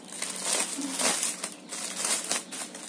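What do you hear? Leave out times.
Clear plastic packaging crinkling and rustling in irregular bursts as it is handled, with the mop head still inside the bag.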